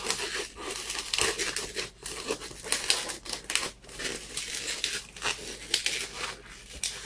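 Latex balloons rubbing under the fingers as a green 160 modelling balloon is twisted around a small round balloon: a run of short, irregular rubbing noises.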